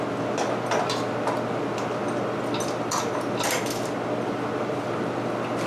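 Loose steel saw chain clinking as it is worked onto the bar and around the clutch drum sprocket of a chainsaw: a handful of light metallic clicks and rattles, the loudest two a little past the middle, over a steady low hum.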